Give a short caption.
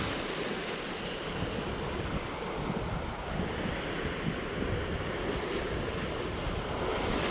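Waves breaking and washing along a rocky shore, with wind buffeting the microphone.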